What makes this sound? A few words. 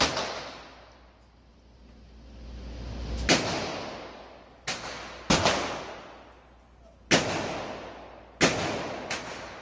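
pistol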